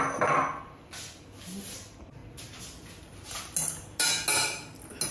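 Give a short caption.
Fork and bowls clinking as shredded cabbage, carrot and chicken are tossed in a stainless steel mixing bowl.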